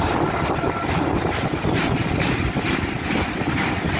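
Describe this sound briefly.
Intermodal freight train of pocket wagons carrying truck trailers rolling past.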